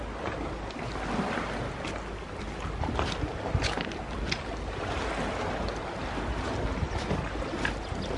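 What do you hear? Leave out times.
Sea water lapping against a rocky shore, with wind on the microphone and a few short splashes.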